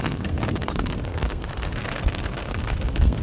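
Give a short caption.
Outdoor field ambience: a steady hiss over a low rumble.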